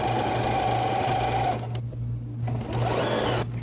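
Electric sewing machine stitching a seam at a steady speed for nearly two seconds. After a short pause comes a second, briefer run.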